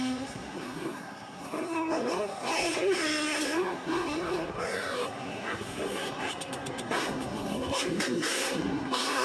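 Passing trucks and cars honking: a long semi-truck air horn blast that ends under half a second in, then a string of shorter horn toots at several different pitches, over the rush of highway traffic.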